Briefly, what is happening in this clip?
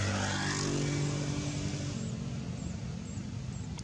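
Motor vehicle engine running nearby.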